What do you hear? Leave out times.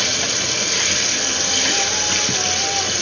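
Kitchen tap running steadily into a stainless steel sink, the stream splashing onto a tray of small fish as a hand rinses them.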